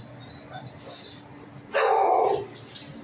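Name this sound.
dog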